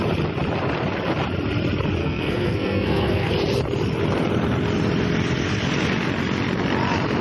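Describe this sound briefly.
Motorcycle engine with wind rumble on the microphone: a low, steady sound while stopped.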